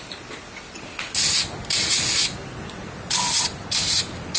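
Compressed-air blow gun hissing in about five short bursts, blowing dust and packing material out of a new Harley-Davidson Twin Cam cylinder head.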